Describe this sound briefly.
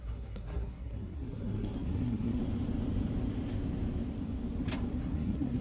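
Road noise inside a moving car.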